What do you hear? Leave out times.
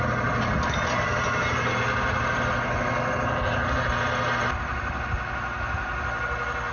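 A homemade wire stripper running: an electric fan motor turns a pair of treadmill rollers that crush copper wire and squeeze the insulation off. The steady motor hum carries on throughout.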